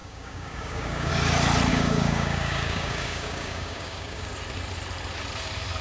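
Three-wheeler auto-rickshaw (tuk-tuk) passing close by. Its small engine grows louder to a peak about one to two seconds in, then fades to a steadier running sound as it moves off.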